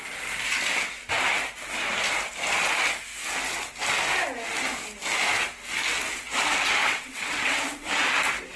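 A floor carpet being scrubbed in steady back-and-forth strokes, about one and a half strokes a second, each a rough scraping rub.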